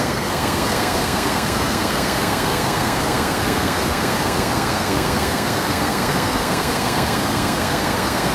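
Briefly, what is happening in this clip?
Steady rushing of a fast-flowing salmon creek's rapids, an even wash of water noise.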